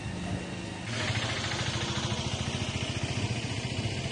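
A small engine running with a steady rapid firing pulse, getting louder about a second in.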